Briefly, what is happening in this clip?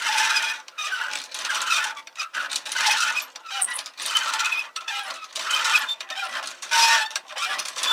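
An old metal hand-pump water fountain being worked.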